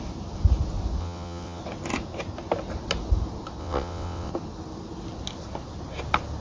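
Scattered small plastic clicks and taps, about a dozen at irregular intervals, from hands handling a cable and fittings inside a plastic weatherproof electrical box.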